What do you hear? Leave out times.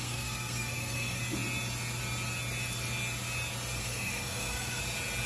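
Breton NC300K26 CNC stone contouring machine running its spindle warm-up cycle: a steady mechanical hum with a high whine over it.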